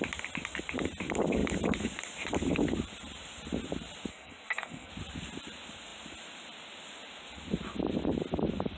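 A wooden rolling block scrapes rapidly back and forth over a shale slab for about three seconds, rolling a cotton fire roll hard between them to build friction heat for an ember, then stops. A second short burst of rough rustling comes near the end as the roll is handled, with wind buffeting the microphone.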